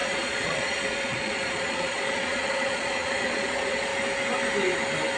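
Wet/dry shop vacuum running steadily with one constant hum, its hose sucking at the clogged drain pipe of a split-type air conditioner to clear it.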